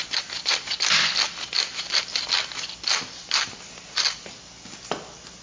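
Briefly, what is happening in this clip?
Hand-twisted salt and pepper grinders crunching over a salad bowl: quick, irregular runs of dry clicks as the mills are turned to season the food.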